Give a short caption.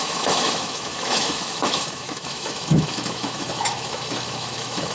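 Pork pieces cooking in soy-vinegar sauce in a pot, a steady sizzle, with scattered sharp knocks of a spoon against the pot.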